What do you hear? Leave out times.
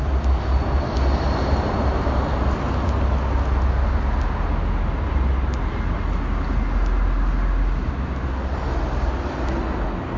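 Outdoor road traffic: a steady low rumble of passing heavy vehicles.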